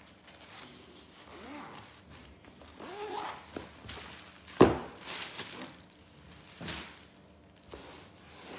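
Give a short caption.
Nylon laptop backpack handled by hand: rustling and brushing of the fabric with zipper noises.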